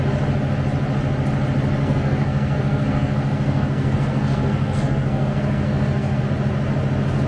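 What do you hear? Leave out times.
Steady, loud low mechanical hum of a running motor, unbroken throughout.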